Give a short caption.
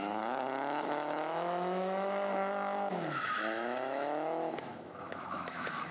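A drifting car: its engine revs up and down over and over as the throttle is worked, with the tyres squealing and skidding.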